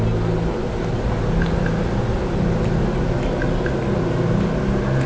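Steady low mechanical drone made of several held low pitches, with a few faint ticks now and then.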